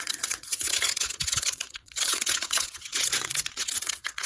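Foil wrapper of a Topps Merlin soccer trading-card pack crinkling and crackling in the hands as the pack is opened and the cards are pulled out. There is a brief lull about two seconds in.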